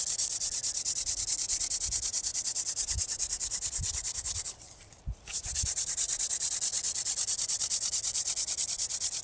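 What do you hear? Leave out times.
Dry cattail-stalk hand drill spinning back and forth in a wooden fireboard's notched socket: a continuous dry friction hiss as the stalk grinds hot dust toward an ember.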